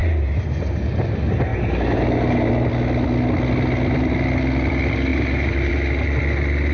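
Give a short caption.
Truck engine running.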